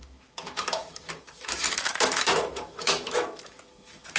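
Plastic clicks and clacks from a Kenwood KX-67W cassette deck's door and a cassette tape being handled and loaded, a quick irregular run of them.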